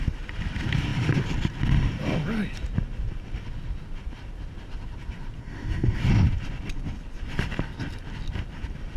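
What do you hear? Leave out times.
Rustling and handling noise on the microphone as a caught fish is brought up and handled.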